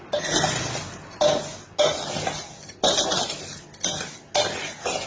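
Steel spoon stirring a dry flour, rava and sugar mix in a stainless steel bowl, scraping and clinking against the metal about every half second.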